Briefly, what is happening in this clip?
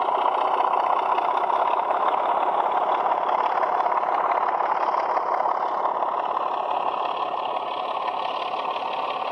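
Model Class 26 diesel locomotive's sound decoder playing the diesel engine running under power through its small speakers, thin and without deep bass.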